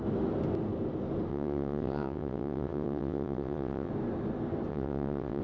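Steady road and engine noise inside a moving car's cabin, with a brief voice about two seconds in.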